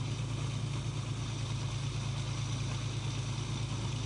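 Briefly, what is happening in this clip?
An engine runs steadily at a constant pitch while thick mud slurry gushes and splatters from the outlet of a suction dredge's discharge hose.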